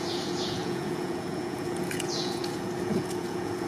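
Steady outdoor background hiss with a faint hum, broken by a few short, high, falling chirps, the first soon after the start and another about two seconds in.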